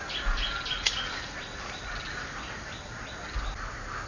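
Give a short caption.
Small birds chirping in quick twittering runs of short, high notes for most of the stretch, with scattered sharp clicks and knocks and a steady high hiss behind.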